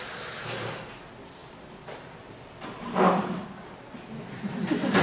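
A chair being moved and set in place beside a grand piano: a few scraping and knocking sounds on the stage floor, the strongest about three seconds in and near the end.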